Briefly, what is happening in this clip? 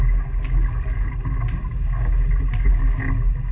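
Heavy wind rumble on the microphone and rushing water as a Nacra 5.0 catamaran sails fast.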